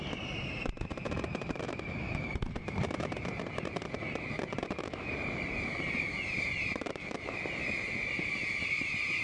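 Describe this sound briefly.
Aerial fireworks display by Pirotecnia Valenciana: a dense run of bangs and crackling.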